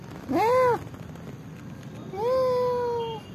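Tabby-and-white kitten meowing: the falling end of one meow, then a short loud meow that rises and falls about half a second in, and a longer, slightly falling meow about two and a half seconds in.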